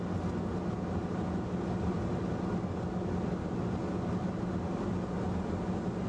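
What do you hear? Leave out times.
Steady road and tyre noise with engine hum inside the cabin of a 2011 VW Tiguan cruising at highway speed, even in level throughout, with a few faint short clicks.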